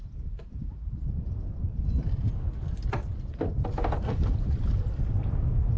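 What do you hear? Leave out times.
Wind buffeting the microphone, a steady low rumble, with scattered light clicks and knocks from tackle handling on the boat.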